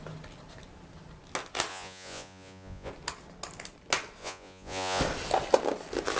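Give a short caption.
Polystyrene foam packaging trays handled and pulled apart: a string of irregular sharp creaks, knocks and scrapes.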